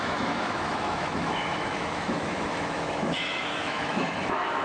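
LS shafted screw conveyors running: electric drive motors and reducers turning the screw flights in their steel troughs, a steady mechanical running noise that grows brighter about three seconds in.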